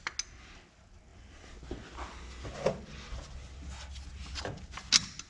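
Metal parts and tools clinking as an alternator is worked onto its mounting bracket: scattered handling noise, then several sharp clicks and knocks near the end.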